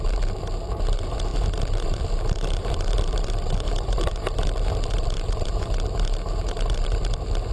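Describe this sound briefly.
Bicycle rolling over stone-paved streets, heard through a frame-mounted action camera: a steady rush of wind on the microphone with the rattle of tyres and frame over the paving.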